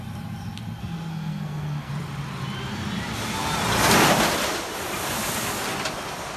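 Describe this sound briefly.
Top Thrill Dragster roller coaster train rolling past on its elevated steel track.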